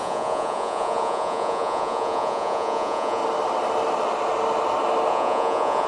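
Model railway locomotives running on the layout: a steady whirring hum of small electric motors.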